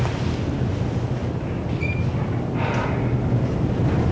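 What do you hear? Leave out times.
Steady hiss and low hum from the aged soundtrack of an old television recording.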